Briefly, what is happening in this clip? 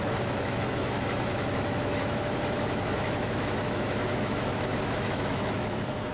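Semi truck's diesel engine and tyre noise heard inside the cab while cruising on the highway, steady throughout, with a whine that climbs slowly in pitch as the truck gathers speed.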